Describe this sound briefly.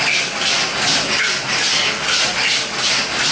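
Stäubli SCARA robot arm running a fast pick-and-place cycle.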